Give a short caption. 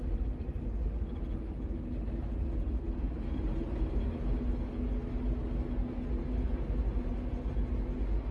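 White 8900 combine's diesel engine running steadily while the combine is driven, its pitch shifting slightly now and then.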